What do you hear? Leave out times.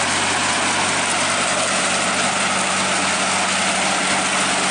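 New Holland 8060 combine harvester's diesel engine running steadily as the machine drives on its tracks.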